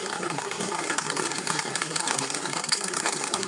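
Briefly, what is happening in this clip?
Water-powered stone flour mill running: the turning millstone grinds grain with a loud, steady, rapid clatter, as the grain feeder rattles against the stone.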